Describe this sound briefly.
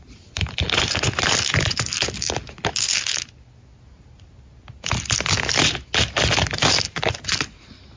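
Small clear plastic storage boxes clattering and clicking as they are handled and lifted out of their tray, with the small resin charms inside rattling.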